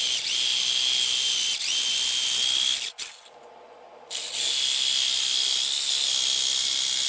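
Jigsaw cutting a slot into PVC plastic pipe: a steady high whine over a rasping hiss, stopping briefly a little past three seconds in, then starting again for a second cut.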